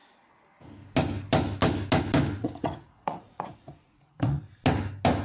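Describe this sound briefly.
Hammer blows struck in quick runs of several at a time.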